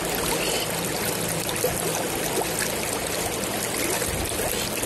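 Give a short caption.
Shallow mountain river rippling and gurgling over rocks, a steady rush of running water.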